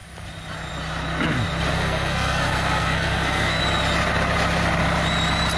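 Heavy diesel engine of a Scania-engined log-hauling tractor running steadily, growing louder as it approaches.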